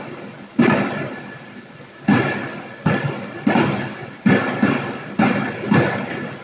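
Computer mouse clicking: about eight faint, sharp clicks at an uneven pace, each with a short fading tail.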